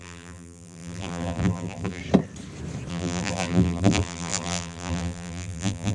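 Handling noise in a plastic fishing kayak: irregular knocks and clunks against the hull with some water noise, starting about a second in.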